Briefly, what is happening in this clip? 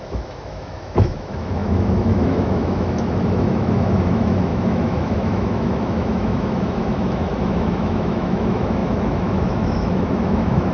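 Airbus A220-300 touching down, heard from the cockpit: a couple of light knocks.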